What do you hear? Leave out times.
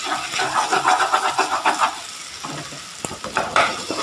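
Clam meat frying in oil in a pan, sizzling while it is stirred with a wooden spatula.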